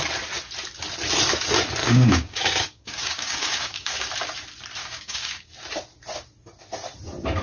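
Aluminum foil being peeled back and crumpled by hand: irregular bursts of crinkling and tearing, thinning to a few separate crinkles near the end.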